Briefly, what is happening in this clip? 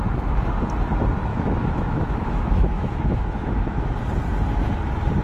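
Road noise inside a car cruising at highway speed: a steady rumble of tyres and engine.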